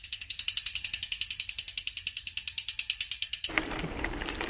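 Bicycle freehub ratchet clicking steadily, about ten even clicks a second, like a rear wheel freewheeling. It stops abruptly a little under three and a half seconds in and gives way to a steady rushing noise of riding outdoors.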